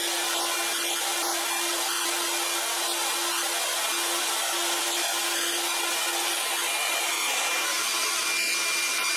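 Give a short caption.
BaByliss Big Hair rotating hot air brush running: a steady, faint airy hiss from its fan with a low hum beneath it.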